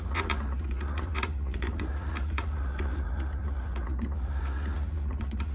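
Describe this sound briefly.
VHS tape-cleaning machine winding a moldy videotape while a tissue is held against the tape to wipe off mold and dirt: a steady low motor hum with rapid, irregular fine ticking of tape and tissue rubbing.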